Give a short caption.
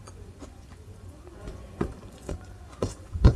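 Hand-eating sounds: fingers squishing rice and mutton curry on a steel plate, and mouth chewing. It starts faint.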